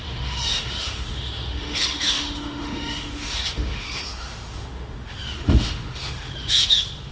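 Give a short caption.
Rose-ringed parakeets squawking: repeated short, shrill calls.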